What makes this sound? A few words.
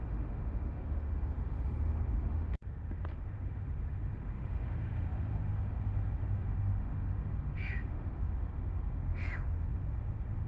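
cat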